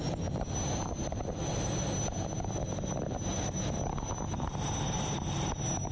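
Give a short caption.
Onboard sound of a turbine-powered unlimited hydroplane's Lycoming T55 running hard: a high turbine whine and low drone over a dense rush of wind and water.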